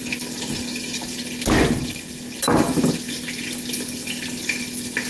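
Onions frying in oil in a pot, a faint steady sizzle over a steady low hum. Two loud knocks come about a second apart in the middle.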